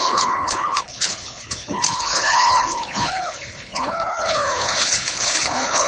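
Trapped puppy whining in distress: a long high whine, then several shorter whimpers that rise and fall, a second or two apart.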